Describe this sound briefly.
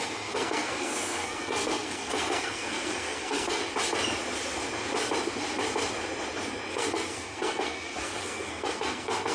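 Container freight train behind a GB Railfreight Class 66 diesel locomotive passing close at speed.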